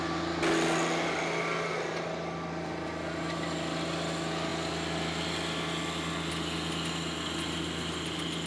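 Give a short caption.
John Deere 1025R compact tractor's three-cylinder diesel engine running steadily. It is first heard close up and stationary.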